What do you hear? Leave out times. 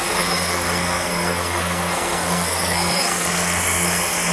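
Helicopters running on the ground, turbines and rotors going steadily. A low, evenly pulsing rotor beat sits under a thin high turbine whine.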